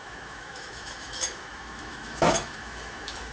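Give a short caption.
Steel knife clattering and scraping against a stainless-steel sink draining board while a rabbit is skinned.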